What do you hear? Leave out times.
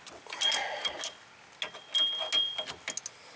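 Metal hand tools and sockets clinking and clicking in several quick runs of sharp metallic clicks, some with a brief ring.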